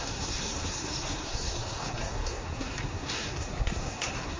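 Carom seeds (ajwain) sizzling and crackling in hot oil as they temper, with a few louder clicks near the end.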